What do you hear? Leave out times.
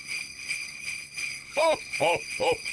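Sleigh bells jingling steadily throughout.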